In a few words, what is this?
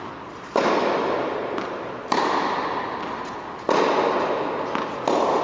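tennis ball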